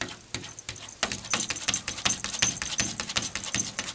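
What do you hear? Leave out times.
Virginia opossum chewing dry cat food kibble.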